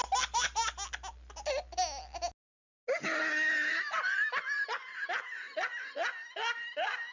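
Hearty laughter in two stretches, broken by a short silence about two seconds in. The second stretch is a run of quick 'ha-ha' pulses, each falling in pitch.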